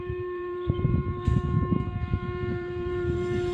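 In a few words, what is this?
horn tone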